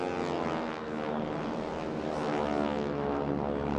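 A formation of SNJ/T-6 Texan trainers flying over, their Pratt & Whitney R-1340 nine-cylinder radial engines and propellers droning loudly together. Several engine tones slide in pitch as the planes pass.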